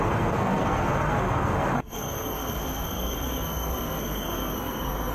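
Steady street and traffic noise, cut off sharply about two seconds in. It gives way to a quieter forest ambience with a steady, high-pitched insect drone.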